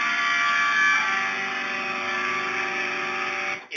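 Electric guitar played through an amplifier: a chord left ringing and sustaining steadily, which cuts off suddenly near the end.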